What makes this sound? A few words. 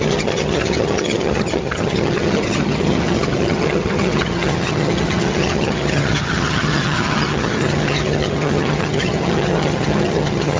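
vehicle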